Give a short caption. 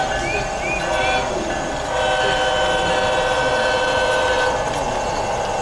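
Sound-equipped HO-scale model diesel locomotive running.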